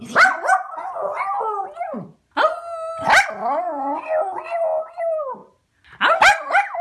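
Cairn terrier giving three long 'glargle barks': each starts with a sharp bark and runs on into a warbling, gargling howl that wavers up and down in pitch.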